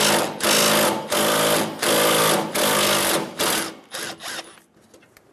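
Cordless impact wrench spinning a 10 mm socket on an extension to back out a bumper bolt, run in about six half-second bursts with short pauses, then two quick blips before it stops about three-quarters of the way through.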